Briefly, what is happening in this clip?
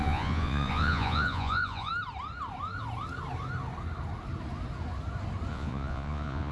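Emergency vehicle siren sounding over steady freeway traffic rumble. It starts with a slow rising-and-falling wail.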